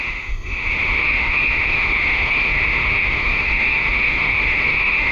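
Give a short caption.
Steady high-pitched chorus of night-calling animals, a continuous trilling drone.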